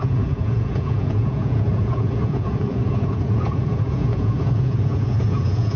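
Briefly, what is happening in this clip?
Steady low rumble of the Casey Jr. Circus Train ride running along its track, heard from aboard one of its cars.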